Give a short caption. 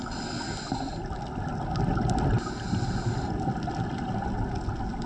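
Scuba regulator breathing heard underwater.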